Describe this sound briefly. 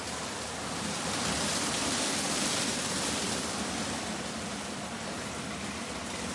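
PDQ Tandem RiteTouch soft-touch car wash at work: a steady rush of spraying water and spinning wash brushes scrubbing a car, swelling louder a couple of times.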